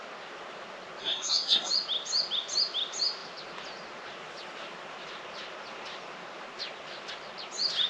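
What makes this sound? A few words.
songbird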